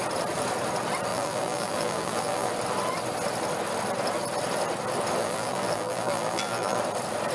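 Small engine of a Christmas tree netting baler running steadily while a tree is drawn through the baler's drum and netted.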